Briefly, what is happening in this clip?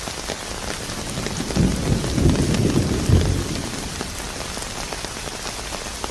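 Heavy rain falling steadily.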